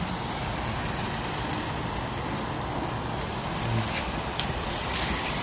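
Chicken wings sizzling on the grates of a hot gas barbecue grill, a steady crackling hiss, with a few faint clicks of metal tongs as the wings are turned.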